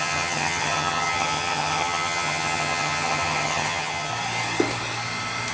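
Handheld hair dryer running steadily, blowing wet acrylic pour paint across a canvas, with one short click a little before the end. It then stops suddenly.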